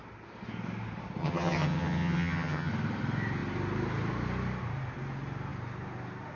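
A road vehicle's engine passing by: a low hum that swells about one and a half seconds in, holds, then fades out near the end.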